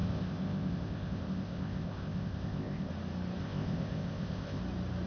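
Outboard motor running steadily at speed, a constant drone, over the rush of water in the boat's wake.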